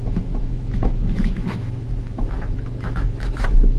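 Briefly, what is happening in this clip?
A sheet of paper being folded and creased by hand into a paper airplane, making irregular crinkles and rustles over a steady low hum.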